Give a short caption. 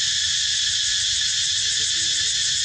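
Dense, steady chorus of insects buzzing without a break.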